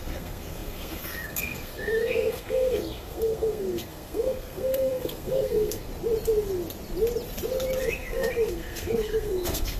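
A pigeon cooing: a long run of about a dozen low, evenly spaced coos. A few short high chirps from small birds and some light clicks come in alongside.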